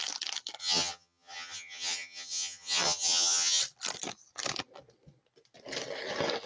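Foil wrapper of a trading card pack being torn open and crinkled, a run of short irregular rustles with the longest, loudest tear about three seconds in and another near the end.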